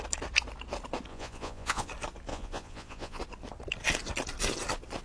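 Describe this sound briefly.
A person eating with crisp, wet crunching and chewing, biting into and chewing a raw red bell pepper.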